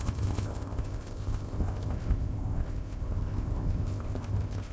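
Mountain bike riding fast along a dirt singletrack covered in dry leaves: steady low wind rumble on the camera microphone, with tyre noise and frequent rattling clicks from the bike.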